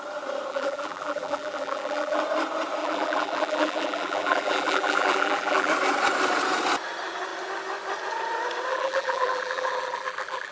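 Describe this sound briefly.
RC4WD Trail Finder 2 scale crawler's electric motor and gear transmission whining as it crawls over dirt, with a rattle from the drivetrain.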